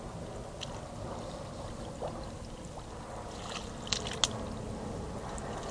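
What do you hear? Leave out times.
Water splashing and sloshing in short bursts.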